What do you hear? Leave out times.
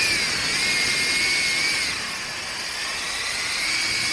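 Brushless motors and ducted five-blade 63 mm propellers of a Darwin FPV CineApe 25 cinewhoop drone whining in flight, the pitch rising and falling with throttle.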